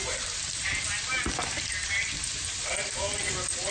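A metal spoon spreading guacamole onto a crisp tostada, with one sharp click about one and a half seconds in. Faint vocal sounds run in the background.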